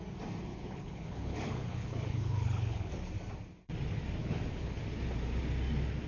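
Street traffic noise: road vehicles' engines running with a steady low rumble, swelling for a moment about one and a half seconds in. The sound cuts out for an instant about three and a half seconds in, then carries on.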